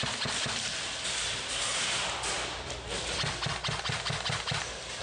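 Airsoft guns firing in rapid single shots, about four or five a second: a quick string of about five near the start, then another of about seven from about three seconds in. Steady background noise runs under the shots.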